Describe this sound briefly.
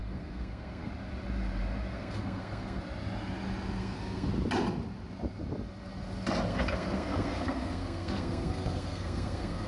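Heavy diesel machinery (dump trucks and a wheel loader) running steadily with a low engine hum.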